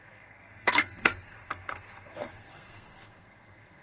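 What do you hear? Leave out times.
Hand coffee-making.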